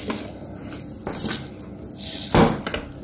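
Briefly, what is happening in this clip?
Plastic wrapping rustling and crinkling as the cassette unit is handled and turned over, with two sharp knocks.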